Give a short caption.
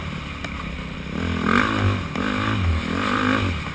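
Dirt bike engine revving up and down over and over as the throttle is worked through a tight trail, with frequent knocks and clatter from the bike over rough ground.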